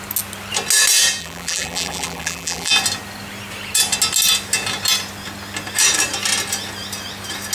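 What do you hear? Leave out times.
Small metal hardware clinking and clicking in scattered bursts as stainless steel bolts, brass washers and aluminium spacers are handled and fitted by hand.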